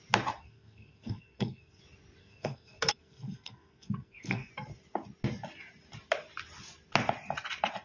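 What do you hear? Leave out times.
A plastic rice paddle pressing and tapping a biscuit-and-condensed-milk cake mixture down firmly into a lined metal baking tin, packing it tight so no air gaps remain. It makes irregular knocks and scrapes, with a few sharper taps.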